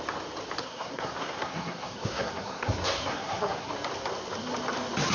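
Bottle filling and heat-sealing line running: its slat-chain conveyor rattles steadily while plastic bottles click and knock against each other and the guide rails, with a few sharper knocks in the second half.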